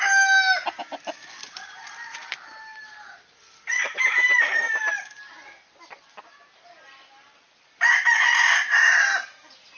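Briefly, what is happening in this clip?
Roosters crowing.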